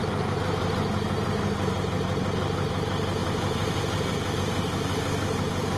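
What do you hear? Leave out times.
Off-road vehicle engine idling close by, a steady low drone with no change in revs.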